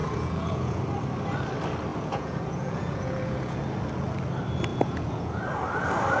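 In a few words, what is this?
police siren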